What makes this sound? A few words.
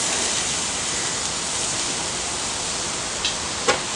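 grilling meat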